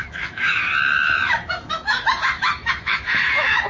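A high-pitched, drawn-out cry about a second long, followed by shorter choppy cries and another held cry near the end.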